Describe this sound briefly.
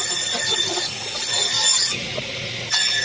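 Ridgid table saw running and making a bevel cut, set at about 23½ degrees, through a thin strip of plywood.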